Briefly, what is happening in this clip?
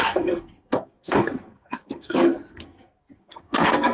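Cables and plastic case parts being handled inside a PC case.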